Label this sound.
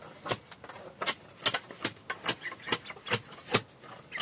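clicks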